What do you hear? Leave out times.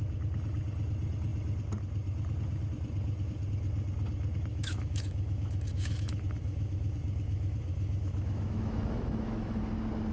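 Harley-Davidson Street Bob's V-twin engine running while under way.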